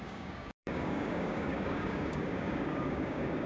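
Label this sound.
roller coaster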